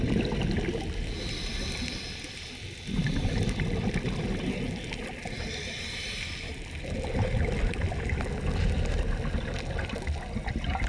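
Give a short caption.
Scuba diver breathing through a regulator underwater: a short hiss with each inhalation.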